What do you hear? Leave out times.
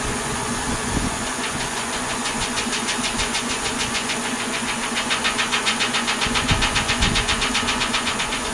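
Home-built rotating flow turbine, two metal stock-pot lids sandwiched together, spinning on pressure fed through its top hub.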